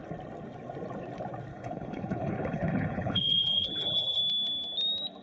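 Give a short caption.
Active sonar pulse heard underwater.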